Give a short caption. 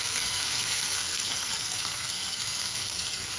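Marinated chicken pieces sizzling as they fry in hot ghee in a nonstick pan, with a few light clicks.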